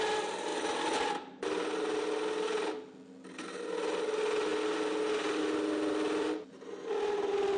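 A drill press spins a wooden knob blank while a flat steel blade is held against it, scraping and cutting the wood, a steady scraping hiss over the machine's hum. The sound stops briefly three times, about one, two and a half and six and a half seconds in.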